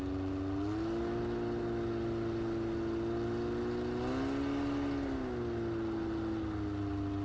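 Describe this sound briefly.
A light high-wing STOL bush plane's propeller engine runs steadily.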